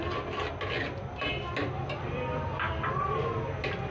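Metal spoon stirring a thick mashed turnip and spinach curry in a terracotta clay handi, scraping and clinking against the pot's sides in irregular strokes.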